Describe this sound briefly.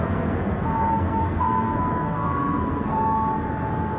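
Electric commuter train (KRL Commuterline) approaching the station, with a steady rumble and a high whine that shifts up and down in pitch in steps.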